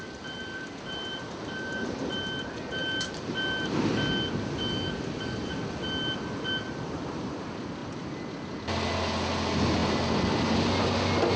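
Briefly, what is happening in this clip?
Water washing over a flooded beach.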